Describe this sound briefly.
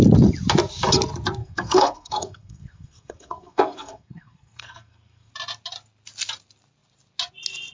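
Clattering knocks as the filler cap on a Kamco ER 90 diesel engine is handled, a few sharp clicks.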